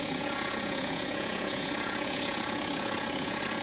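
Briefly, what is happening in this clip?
Petrol-engine pressure washer running steadily, with water jetting under a rotary flat surface cleaner as it is worked over a wet timber deck.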